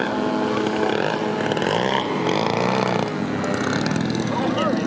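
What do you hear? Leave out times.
Engine and propeller of an RC aerobatic airplane in flight, running continuously with the pitch sliding up and down repeatedly as the throttle changes and the plane passes.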